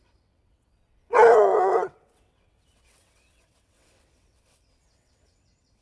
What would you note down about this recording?
In the very small Lachal village, two dogs are barking especially hardly. It's "Luciole" and "Chloé", two Ariegeois dogs. For sure, the others small dogs are following ! You can hear these two dogs from La Bastille, a touristical fortress just near Grenoble. In facts, these dogs are very famous !